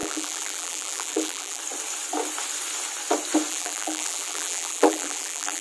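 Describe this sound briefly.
Mushrooms sizzling in oil in a non-stick frying pan, a steady frying hiss.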